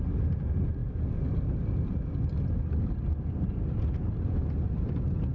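Car driving slowly along a narrow, rough concrete road, heard from inside the cabin: a loud, steady low rumble of tyres and engine, with scattered small clicks and rattles.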